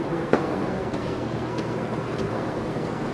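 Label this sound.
mechanical hum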